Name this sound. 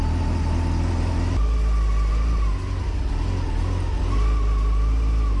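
motorcycle engine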